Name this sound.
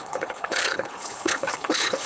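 stationary engine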